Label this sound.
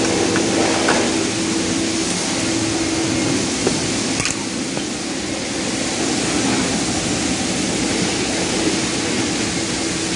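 mechanical hum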